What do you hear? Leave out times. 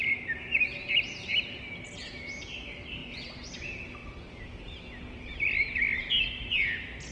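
Birds chirping and twittering.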